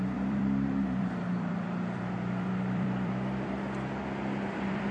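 Steady low machine hum: a few held droning tones over a constant hiss, with no sharp cracks or rumbles.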